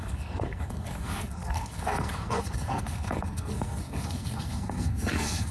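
Dogs moving about in the snow: a few faint, scattered short sounds, the sharpest about half a second in and another near the end.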